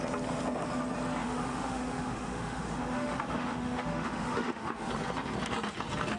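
John Deere 135P excavator's diesel engine running steadily, with scattered knocks and clanks from the machine at work that become more frequent in the last couple of seconds.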